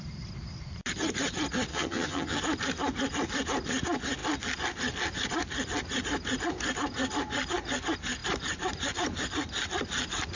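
Hand saw cutting wood for the campfire in fast, even strokes, about five a second, each with a short squeal. It starts about half a second in and stops shortly before the end.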